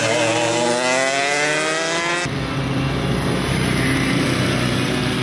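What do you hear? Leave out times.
Several two-stroke racing go-kart engines revving hard, their pitches rising and falling and overlapping as the karts accelerate, brake and pass.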